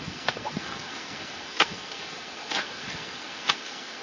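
A digging tool striking wet soil four times, about a second apart, while cutting a drainage ditch.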